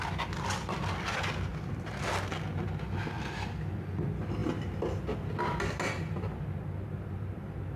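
Rustling and sliding of a sheet of abrasive sanding-belt paper being handled, then a few sharp metallic clicks about five seconds in as a steel ruler is set down on it, over a low steady hum.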